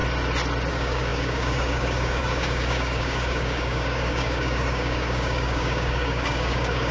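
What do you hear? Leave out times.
Concrete mixer truck's diesel engine running steadily.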